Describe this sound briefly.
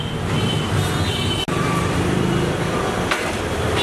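Steady road traffic noise with passing vehicle engines, and a few held horn toots on and off.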